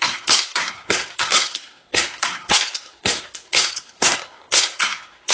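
Paintball marker firing rapidly: about twenty sharp pops, roughly three half a second in short strings, each with a brief ringing tail.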